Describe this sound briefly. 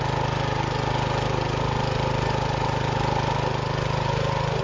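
Small petrol engine of a Kutaisi walk-behind tractor running steadily while it drives a sickle-bar mower cutting grass.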